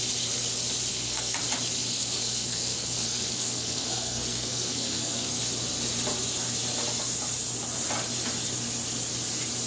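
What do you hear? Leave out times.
Scallops sizzling in hot oil in a sauté pan on a gas range, a steady hiss, with a few light taps of metal tongs against the pan as they are turned. A steady low hum runs underneath.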